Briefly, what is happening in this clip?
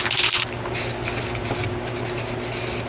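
Aerosol spray paint can hissing in short bursts, with scattered clicks and knocks, as a go-kart's steel tube frame is spray-painted.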